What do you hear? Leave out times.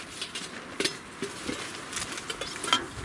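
Snow Peak titanium camping pot and lid clinking as they are handled and stowed in a bag, with a few sharp metal clicks.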